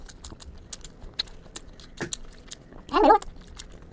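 Close-miked wet eating sounds: sucking, lip-smacking and small clicks from chewing spicy braised sheep head meat off the bone. A brief vocal sound comes about three seconds in.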